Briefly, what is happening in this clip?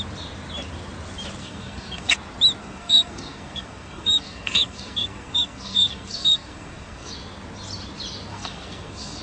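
Duckling peeping.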